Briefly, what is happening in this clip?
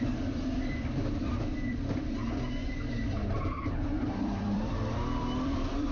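BMW E30 rally car's engine at speed on a stage, heard from inside the cabin. It is loud and held high in the revs, its pitch rising and falling with the throttle.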